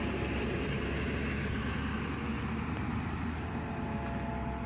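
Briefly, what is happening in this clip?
An emergency vehicle drives past with its engine and tyres rumbling.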